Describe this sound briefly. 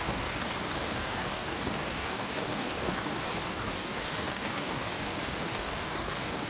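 Rain falling steadily and heavily: an even, unbroken hiss with faint scattered ticks of individual drops.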